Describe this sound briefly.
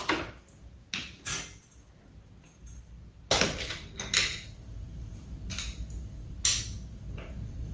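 Hand tools clinking on bare engine metal: scattered sharp clicks and clanks, some in quick pairs, as a torque wrench with socket is fitted to the flywheel nut and a screwdriver is braced against the flywheel.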